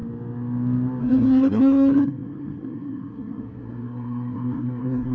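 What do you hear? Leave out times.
Honda S2000's inline-four engine heard from inside the cabin at racing speed, revving hard through the gears.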